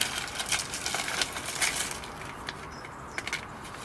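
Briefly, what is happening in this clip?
Paper seed packet of broad beans rustling and crackling as it is handled and reached into, with small irregular clicks from the dry seeds.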